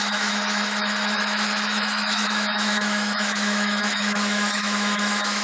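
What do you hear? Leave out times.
Corded electric random orbital sander switched on and running at a steady pitch, its pad sanding hardened fiberglass on a steel mini-bike frame's steering neck.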